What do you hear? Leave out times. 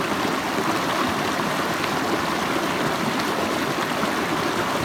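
Shallow rocky mountain creek rushing steadily over and around boulders.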